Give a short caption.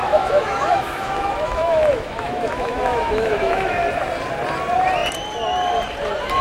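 Large ballpark crowd of many voices shouting and calling at once.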